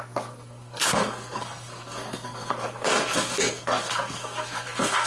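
A small cardboard box being opened by hand: the tape seal peeled off and the flaps pulled open, giving short scraping, rustling bursts about half a second in, again around two and a half seconds in, and near the end.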